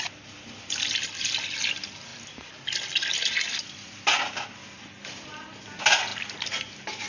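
Water poured in several goes from a steel glass into a pot of chicken and potato masala, splashing into the liquid.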